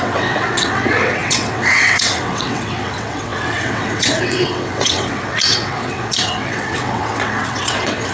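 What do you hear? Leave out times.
Close-up eating sounds: chewing, with frequent short wet clicks and smacks, as fingers mix rice and dal on a steel plate.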